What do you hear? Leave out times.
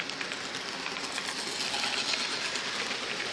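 Model train running on the layout's track, its wheels rattling and clicking over the rails.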